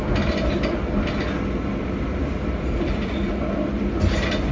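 Cabin noise inside a Proterra Catalyst BE35 battery-electric bus: a steady low rumble with rattling from the body and fittings. A louder rush of hiss and rattle comes in about three and a half seconds in.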